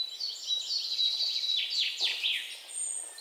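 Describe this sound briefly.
Birds chirping and twittering.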